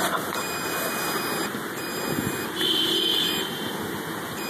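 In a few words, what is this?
pinpointer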